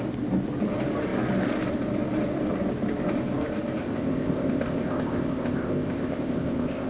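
A thin stream of tap water running steadily into a stainless steel sink, with a few faint ticks.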